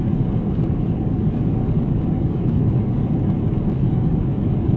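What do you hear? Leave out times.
Steady low rumble of a Boeing 777-300ER's cabin in cruise: engine and airflow noise, even and unbroken.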